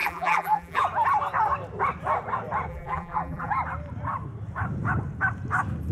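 Small dogs yapping in quick succession, short high barks several a second with hardly a break, as they run along a chain-link fence.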